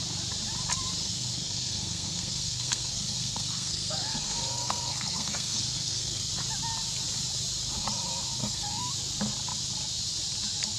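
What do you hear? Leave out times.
A steady high-pitched insect drone from the forest.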